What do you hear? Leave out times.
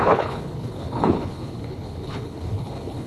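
Peat moss and composted cattle manure being tipped out of plastic bags onto dug soil: the bags rustle and the material slides out in irregular bursts.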